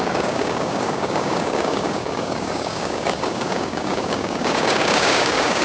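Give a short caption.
Heavy wind noise on the microphone aboard a 2009 Fountain 42 triple-engine powerboat running at speed, mixed with the engines and the hull on the water.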